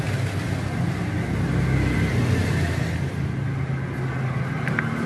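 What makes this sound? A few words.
vehicle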